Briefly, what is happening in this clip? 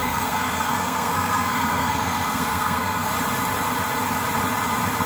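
A 1920s brass Primus pressure stove burning unleaded petrol, its burner running steadily at full flame: it has no simmer, only on or off.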